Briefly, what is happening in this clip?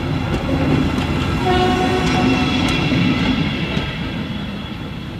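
A class 112 (DR V 100) diesel-hydraulic locomotive runs past pulling a passenger train.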